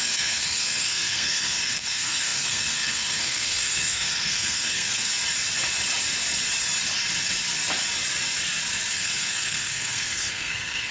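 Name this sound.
insects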